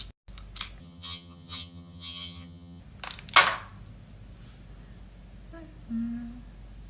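Short, sharp scratchy handling noises as a makeup pencil is picked up and readied, the loudest about three and a half seconds in, followed by a brief low hum.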